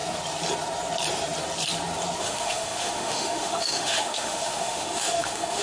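Crispy fried onion strings crunching and crackling: faint, irregular sharp crackles, a few louder snaps spread through, over a steady low hum.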